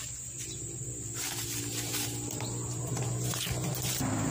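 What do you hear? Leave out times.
A motor vehicle's engine passing by.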